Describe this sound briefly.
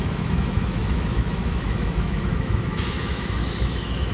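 CSX freight train's diesel locomotives rumbling past at close range, a steady low engine-and-wheel drone.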